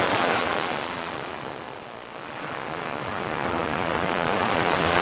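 Waves washing in: a rush of surf that eases about two seconds in and builds again toward the end.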